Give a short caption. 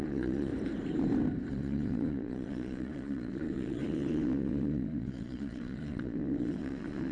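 Go-kart's petrol engine heard close up from on board the kart, revving up and falling back again and again as the kart accelerates and slows through the corners.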